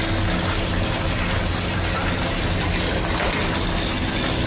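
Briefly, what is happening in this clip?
Tap water running steadily into a stainless-steel sink.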